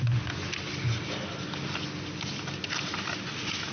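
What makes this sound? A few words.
footsteps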